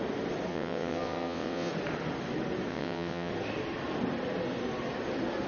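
Audience in a hall applauding steadily, with a few voices faintly underneath.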